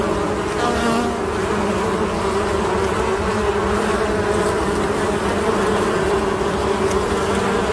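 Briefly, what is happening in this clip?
A swarm of honeybees buzzing steadily in flight around a hive entrance, a dense hum of many wingbeats.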